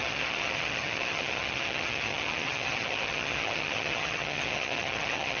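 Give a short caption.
Meat and shrimp skewers sizzling on a hot grill: a steady, even hiss.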